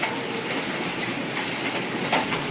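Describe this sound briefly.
Hail storm: a dense, steady hiss of hail and rain falling.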